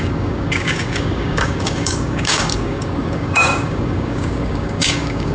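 Eggs being cracked against the rim of a glass mixing bowl, with the shells set down in a small glass dish: a scattering of sharp clicks and taps, the loudest about three and a half seconds in with a brief ring.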